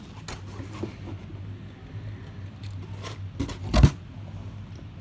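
Foam clamshell takeout container being handled and shifted, with scattered clicks and rustles and a sharp knock or creak about three and a half seconds in, the loudest sound. A steady low hum runs underneath.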